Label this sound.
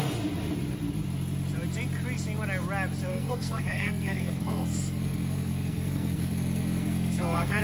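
motorcycle engine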